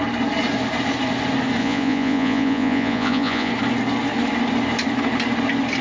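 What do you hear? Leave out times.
Fishing boat's engine running steadily, with a few sharp knocks scattered through.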